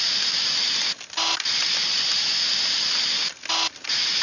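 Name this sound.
water spray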